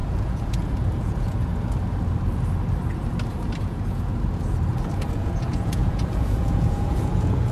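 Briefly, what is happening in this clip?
Steady low road rumble of a car's engine and tyres, heard from inside the cabin while driving.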